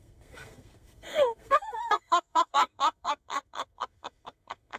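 A person laughing hard: a rising gasp, then a long run of quick 'ha-ha' pulses, about five a second, fading toward the end.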